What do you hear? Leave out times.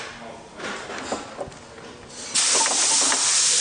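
A few faint clicks and rubbing.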